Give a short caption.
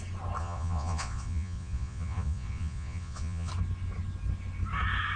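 Scattered light clicks and taps of plastic and silicone iPod touch case pieces being handled, over a steady low hum.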